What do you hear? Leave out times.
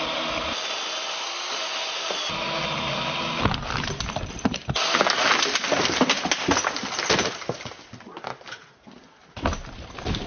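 A pole saw runs steadily as it cuts through a branch holding up a large popple (aspen) trunk.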